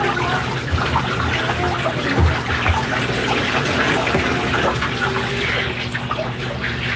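Running water splashing steadily.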